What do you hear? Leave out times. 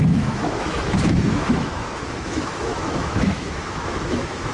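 Wind buffeting the microphone over the wash of sea waves against a small boat's hull.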